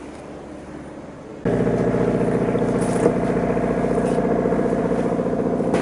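An engine running steadily, cutting in abruptly a little under one and a half seconds in after a faint low hum.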